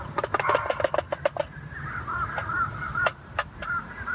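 Quick clinks and knocks of metal cookware being set onto a small camp stove, then a bird calling over and over in short repeated notes.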